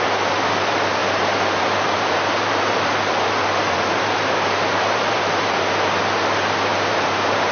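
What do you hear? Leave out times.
Steady white noise from the noise output of a Moog CP-251 control processor: an even, unchanging hiss, strongest in the upper range and thin in the bass, with a faint low hum beneath it.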